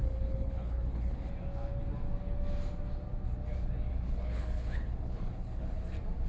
Tongluo Township, Miaoli County - Local Train
from Miaoli Station to Tongluo Station, Zoom H4n+ Soundman OKM II